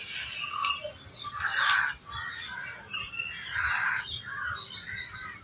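Crows cawing faintly: a few short, harsh calls a couple of seconds apart.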